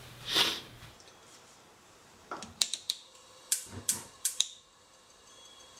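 A brief swish of a towel rubbed over a face, then the spark igniter of a gas stove burner clicking six or seven times in quick, uneven pairs as the knob is turned to light the burner.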